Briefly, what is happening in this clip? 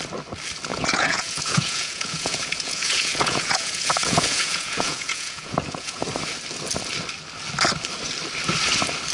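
Leafy branches and brush scraping and rustling against the camera as a hiker forces through dense forest undergrowth, with many twigs snapping and knocking on the camera.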